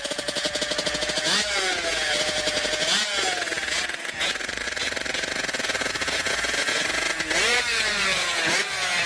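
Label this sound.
motorcycle engine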